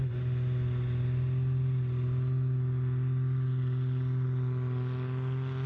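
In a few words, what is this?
tractor engine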